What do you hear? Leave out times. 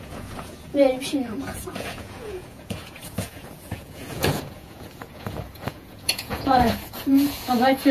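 Speech only: short bursts of talk from women and a child in a small room.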